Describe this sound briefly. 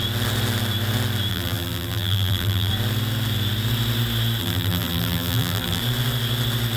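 A steady, low engine-like drone that wavers slightly in pitch, with a constant high whine above it.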